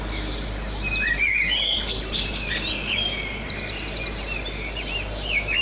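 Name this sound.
bird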